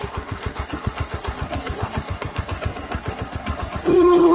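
Motorcycle engine idling with an even, steady putter. Near the end a person's voice comes in with a long held sound, louder than the engine.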